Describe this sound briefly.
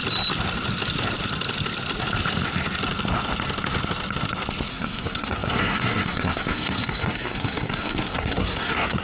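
Fishing gear being wound in fast aboard a small boat: rapid clicking and knocking of a reel and a hand-cranked downrigger over a steady mechanical drone.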